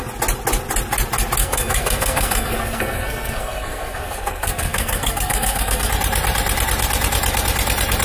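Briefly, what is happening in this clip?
Tractor engine chugging with an even beat.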